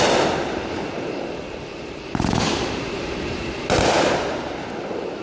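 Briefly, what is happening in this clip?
Fireworks going off: three sharp bangs, each dying away in a trailing echo.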